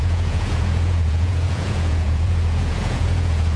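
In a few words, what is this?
boat wake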